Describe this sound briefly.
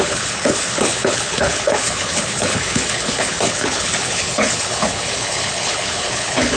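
Vermicelli frying in oil in a pot with a steady sizzle, stirred with a spoon.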